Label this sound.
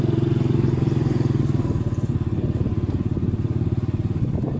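engine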